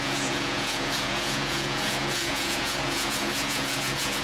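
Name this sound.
paintbrush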